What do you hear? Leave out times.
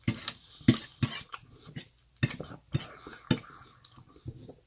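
Metal fork clinking and scraping in a stainless steel bowl, mixed with chewing, as irregular small clicks and mouth noises.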